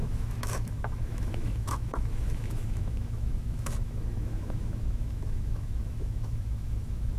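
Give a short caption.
A precision screwdriver and tiny screw ticking against an iPhone 5's metal connector shield bracket as a screw is seated.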